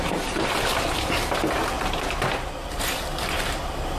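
Irregular light clicks and crackles from a pot of cabbage in water heating on the stove, not yet at a full boil.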